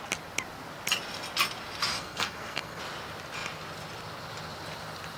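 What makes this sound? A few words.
headlock gate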